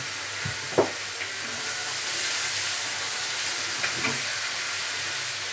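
Minced beef sizzling in a frying pan over a gas flame, a steady hiss, as it is stirred with a wooden spatula. A few short knocks, the loudest about half a second in.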